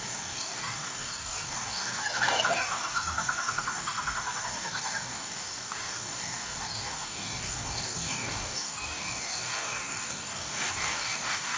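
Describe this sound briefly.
Natural outdoor ambience: a steady, high-pitched insect drone.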